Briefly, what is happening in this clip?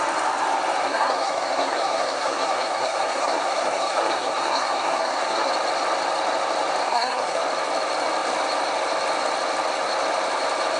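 Metal lathe running under load, its insert cutting tool taking a facing cut across a metal face plate: a steady machine drone with cutting noise.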